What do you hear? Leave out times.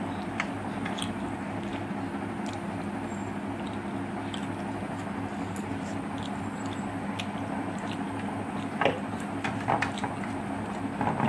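A person eating rice and curry by hand from a steel compartment plate: chewing, with a few sharp clicks of fingers against the steel.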